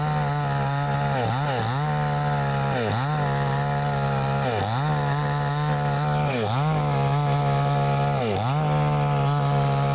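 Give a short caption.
New West 628 two-stroke chainsaw at full throttle cutting through a weathered hardwood log.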